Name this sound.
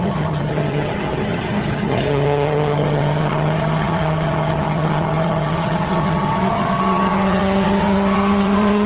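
race car engine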